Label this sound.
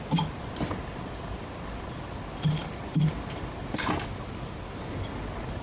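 handling noise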